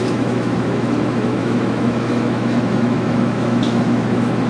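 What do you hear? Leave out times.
JR Kyushu 811 series electric train running between stations, heard from inside the carriage: a steady rumble and hum.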